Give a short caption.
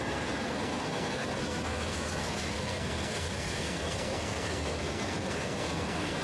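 Freight train cars rolling past: a loud, steady rumble of steel wheels on rail.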